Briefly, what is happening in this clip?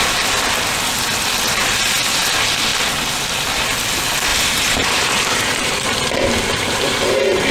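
Ground beef, bell peppers, corn and tomato sizzling steadily in a frying pan.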